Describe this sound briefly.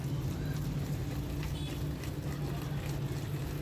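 A hand beating thick gram-flour batter in a bowl, making soft wet squelching and slapping sounds, over a steady low hum.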